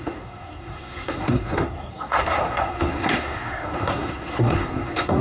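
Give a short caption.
Irregular light knocks and clicks as a motherboard is fitted into an open aluminium mining-rig frame by hand, with the board and its power cables bumping against the frame.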